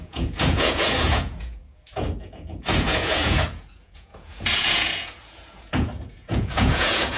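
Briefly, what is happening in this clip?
Repeated knocks, thuds and scraping as a large, heavy object is carried down a staircase, with footsteps on the steps.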